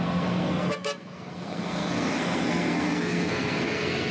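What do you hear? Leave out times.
Large mining haul trucks' diesel engines droning steadily as they drive by, with a strong steady low tone.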